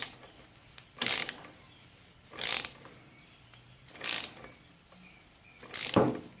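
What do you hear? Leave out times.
Socket ratchet wrench being worked on the lower shock nut of a dirt bike's rear suspension linkage to tighten it to torque.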